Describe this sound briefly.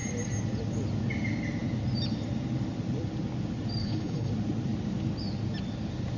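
Outdoor background of scattered short bird chirps and whistles over a steady low rumble.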